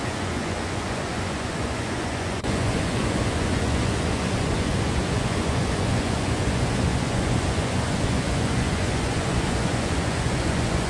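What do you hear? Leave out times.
Fast white-water mountain river rushing over rocks in a narrow rock gorge, a steady, even roar.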